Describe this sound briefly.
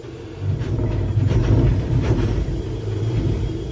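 Cab sounds of the 1920 Haine-Saint-Pierre steam locomotive.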